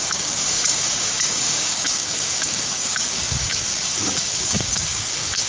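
A large blade chopping into wood with steady, sharp strokes, about two a second, some ten blows in all.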